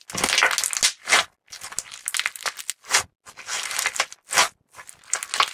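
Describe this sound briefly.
Purple clear slime with glitter and sequins being squeezed, pressed and folded by hand, giving sticky crackling and popping clicks.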